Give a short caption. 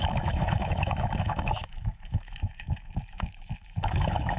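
Scuba regulator breathing heard underwater.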